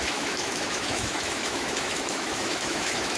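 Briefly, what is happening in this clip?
Heavy rain falling steadily, an even hiss with many scattered sharp drop ticks through it.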